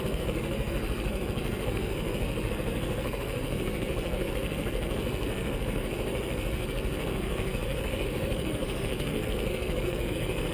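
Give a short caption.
Rental go-kart engine running steadily, heard from the driver's seat, with no revving or speech.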